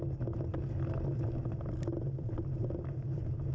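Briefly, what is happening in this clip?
Mountain bike ride heard from a camera on the front fork.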